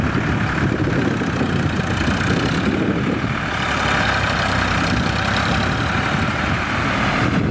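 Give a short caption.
Diesel tractor engine running steadily as the tractor tows a trolley heaped with wet mud.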